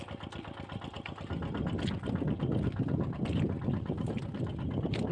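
Small engine of a field water pump running steadily with a rapid, even beat; from about a second in, a louder, rougher low rushing noise joins it.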